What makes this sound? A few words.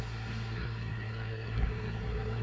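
excavator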